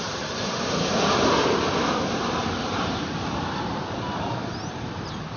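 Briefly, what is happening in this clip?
Boeing 737-800 airliner on final approach to land, its CFM56-7B turbofans passing overhead.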